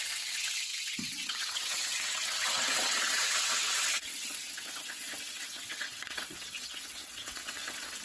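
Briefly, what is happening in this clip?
Food sizzling loudly in hot oil in a metal wok, stirred with a spoon.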